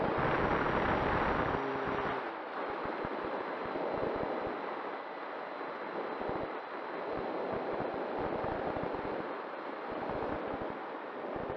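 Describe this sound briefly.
Wind rushing and buffeting over the onboard camera microphone of an E-flite Air Tractor RC plane in flight, with the faint whine of its electric motor and propeller.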